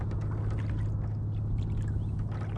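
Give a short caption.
Water splashing and dripping around a canoe being paddled, over a low steady hum.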